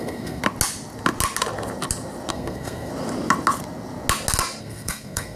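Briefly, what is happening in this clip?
Needle-nose pliers squeezing and releasing a steel spring hose clamp as it is worked onto a rubber coolant hose.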